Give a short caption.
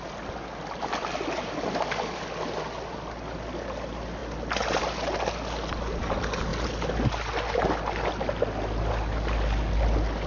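Shallow creek water rushing and splashing over rocks right at the microphone.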